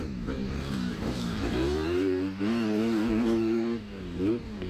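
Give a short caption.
Motocross bike engine racing.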